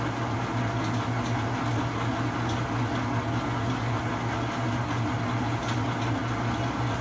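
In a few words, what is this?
stand mixer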